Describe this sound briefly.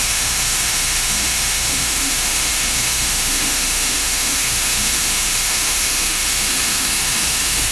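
Bathroom sink faucet running, a steady stream of water splashing into the basin and over hands.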